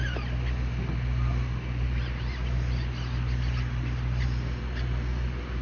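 Boat engine running with a steady low hum, with faint high chirps over it.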